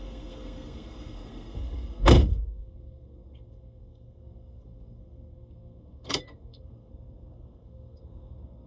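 Car door slammed shut about two seconds in, a loud thud that cuts off the outside noise, followed about four seconds later by a single sharp click.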